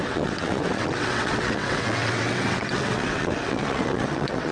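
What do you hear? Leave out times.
Traffic and wind noise on a moving camera's microphone.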